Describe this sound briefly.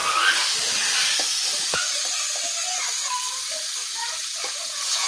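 Crab curry sizzling and hissing in a kadai while a metal spatula stirs the crab pieces through the masala, scraping and clicking against the pan. The crab is being sautéed (kasha) in the spiced gravy.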